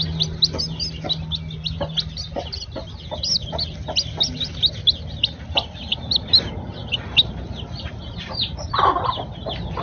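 Newly hatched chicken chick peeping, a rapid run of short, high-pitched peeps, about four a second. There are a few lower clucks near the end.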